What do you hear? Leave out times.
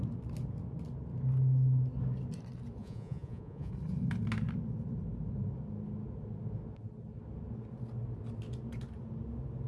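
Plastic CD sleeves and jewel cases being handled: rustling and scattered light clicks of plastic, over a steady low hum.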